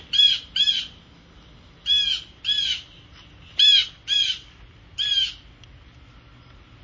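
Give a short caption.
Blue jay giving harsh jeer calls over and over, about two dozen short calls, some in quick pairs or threes: scolding alarm calls aimed at a cat.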